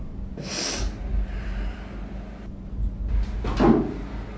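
A man sniffing in sharply through the nose, a hissy snort about a second in. It is followed near the end by a louder, rougher, rasping sound.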